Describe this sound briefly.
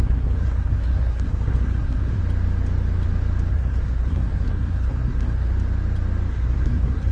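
Steady low rumble of road and engine noise inside a Subaru WRX's cabin while driving.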